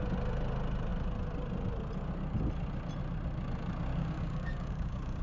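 Farm tractor engine running steadily at a low, even rumble.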